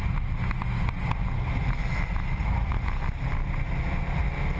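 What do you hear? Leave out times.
Subaru WRX STi's turbocharged flat-four engine at track speed, heard from a front-bumper camera mount under steady heavy wind and tyre-on-asphalt roar.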